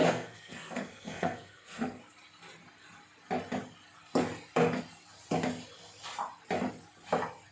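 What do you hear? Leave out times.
Spatula scraping and knocking against a non-stick frying pan while stirring a dry stir-fry of chopped raw banana and cowpeas, in irregular strokes, a few much louder than the rest.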